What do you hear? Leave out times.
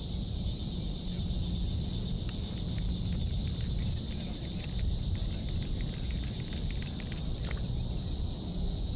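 Outdoor ambience: a steady high insect chorus over a low wind rumble on the microphone.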